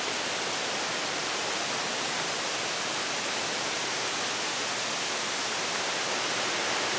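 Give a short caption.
Steady rush of flowing water.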